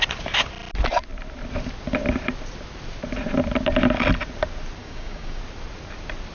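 Handling noise on a handheld camera being turned round: a brief rustle, a sharp knock about half a second in, then two spells of softer rubbing and scuffing.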